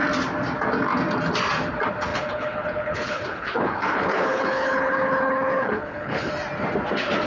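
Rebar bending machine working ribbed steel bars: steel clanks and knocks as the bars are handled and seated on the table, then a steady whine for about two seconds near the middle while the turntable turns and bends the bars around the mandrel into rings.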